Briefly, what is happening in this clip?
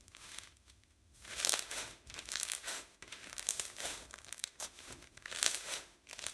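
Crunchy bead-filled slime being stretched, folded and squeezed by hand, giving irregular crackling and crunching.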